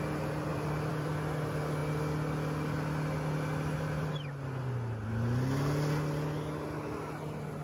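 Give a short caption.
UAZ off-roader's engine revving hard under load in a muddy rut. The revs drop sharply and climb back again several times as the throttle is lifted and reapplied.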